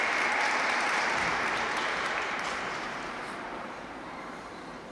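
A small audience applauding, the clapping dying away gradually.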